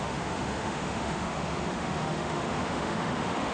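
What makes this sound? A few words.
bus engine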